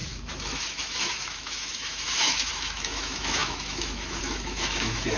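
Packing paper and wrapping rustling and crinkling as it is handled and crumpled, louder in a couple of swells in the middle.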